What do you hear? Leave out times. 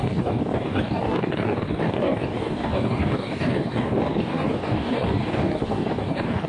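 Passenger express train running at speed: a steady, loud rumble of wheels on rail mixed with rushing wind, unbroken throughout.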